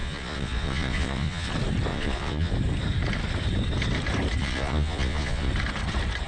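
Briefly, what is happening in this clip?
Wind rushing over an action camera's microphone as a downhill mountain bike descends a dirt forest trail, with the tyres rumbling and the bike rattling over roots and bumps.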